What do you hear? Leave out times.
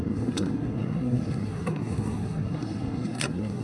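Boat motor humming steadily on the water.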